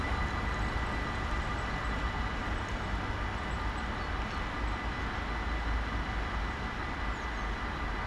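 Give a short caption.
Dutch level-crossing warning bells ringing steadily as the crossing closes, over a low rumble.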